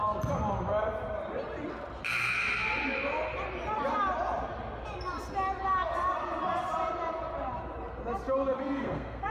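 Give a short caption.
A basketball bouncing on a hardwood gym floor as a shooter dribbles at the free-throw line, while people around the court talk.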